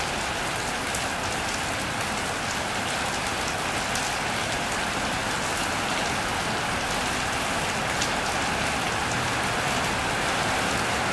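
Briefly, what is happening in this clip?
Steady rain falling on an iron roof and wet paving.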